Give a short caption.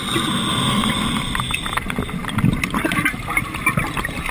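Scuba diver breathing underwater through a regulator.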